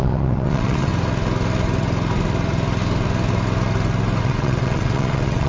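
Longtail boat's engine running steadily under way, a constant droning hum, with a higher hiss joining under half a second in.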